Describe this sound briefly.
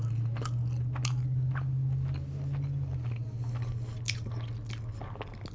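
Close-miked chewing and biting of a mouthful of chicken fajitas and rice: many short, irregular clicks over a low steady hum.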